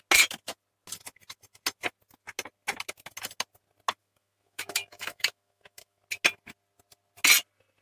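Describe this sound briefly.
Cut steel channel pieces being handled, measured and set down on a steel workbench: scattered knocks, clinks and scrapes of metal on metal with short quiet gaps between.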